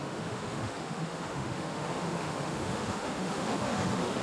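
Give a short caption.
Sea surf washing against shore rocks.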